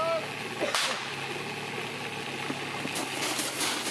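Portable fire pump engine idling steadily. A single sharp crack about a second in, the start signal, is followed from about three seconds in by quick metallic clanking of hose couplings and suction hoses being handled and coupled.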